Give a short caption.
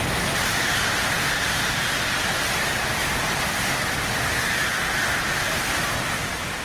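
Shinkansen bullet train passing close by at high speed.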